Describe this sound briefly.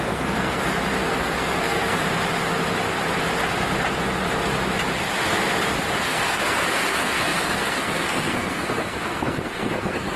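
Military assault boats running at speed: a steady engine drone over rushing water and wind buffeting the microphone.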